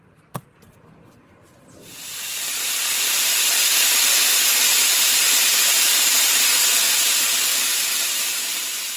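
Angle grinder fitted with a chainsaw bar and chain, cutting through a log. After a single click, a steady hissing cutting noise builds up about one and a half seconds in and holds.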